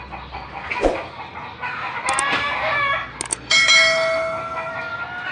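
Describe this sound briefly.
Chickens clucking in repeated short calls.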